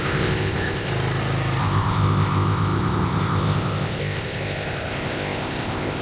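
Honda GX390 single-cylinder petrol engine of a 4000 psi pressure washer running loudly and steadily.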